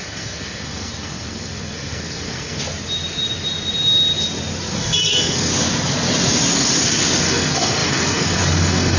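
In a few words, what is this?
road traffic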